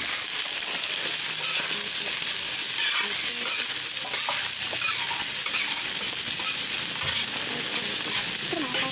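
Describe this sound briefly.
Chopped onions sizzling in hot oil with ginger and garlic in a large heavy pan, stirred with a steel spatula.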